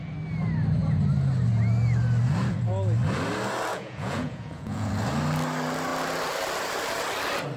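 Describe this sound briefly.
Monster truck engine revving hard on the track, its pitch climbing and falling again and again as the throttle is worked, with short dips between runs.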